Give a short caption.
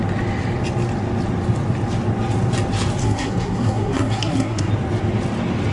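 Kitchen scissors snipping through dry nori sheets: a run of light, crisp cuts.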